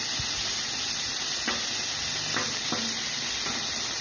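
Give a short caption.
Freshly flipped beef smash burger patties sizzling on a hot flat-top griddle: a steady hiss of frying fat.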